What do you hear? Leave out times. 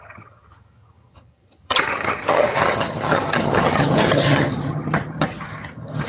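Skateboard wheels rolling over rough pavement close by, with sharp clicks and knocks from the board.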